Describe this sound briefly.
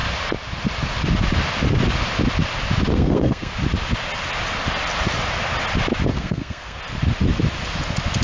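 Wind buffeting a camera microphone outdoors in irregular gusts: a low rumble that swells and drops over a steady rushing hiss.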